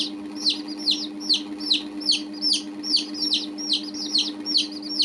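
Baby chicks peeping: a steady run of high, downward-sliding peeps, about two or three a second, over a steady low hum.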